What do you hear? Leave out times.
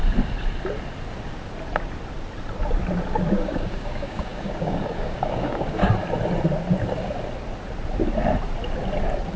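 Shallow sea water heard from underwater: muffled, uneven sloshing and gurgling that swells and fades, with a few brief knocks.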